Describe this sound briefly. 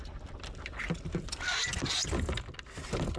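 Knocks and clatter of gear and basins being handled on a small wooden fishing boat, over a low steady rumble.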